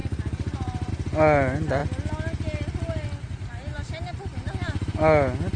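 Small underbone motorcycle engine idling with a steady, even putter. A voice speaks briefly twice over it.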